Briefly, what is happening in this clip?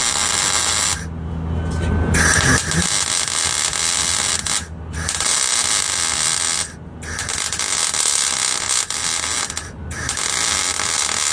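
MIG welder crackling and buzzing as it welds a steel exhaust pipe.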